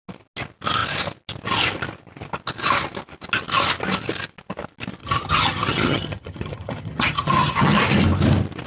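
Two people biting into and chewing slices of watermelon: irregular bites and chewing of the wet flesh, after a brief pause at the start, getting louder near the end.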